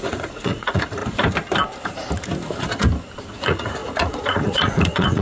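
Irregular clicks, knocks and rattles from a fourth-generation Pontiac Firebird pop-up headlight motor as it is wobbled by hand in its mount. The motor is stuck and will not come free; the loudest knocks come near the end.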